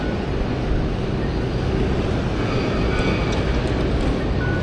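Steady city street background: a low rumble of road traffic.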